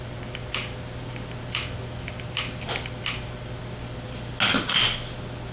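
Small handling clicks from a hot glue gun at work on a foam craft piece, a few light ticks spread over the first three seconds. Near the end come two louder plastic clacks close together as the glue gun is set back into its stand.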